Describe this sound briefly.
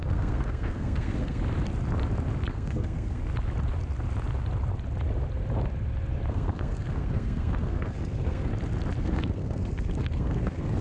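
Wind buffeting the microphone of a camera on a moving motorcycle: a steady low rumble with small crackles, over the sound of the bike riding along a wet road.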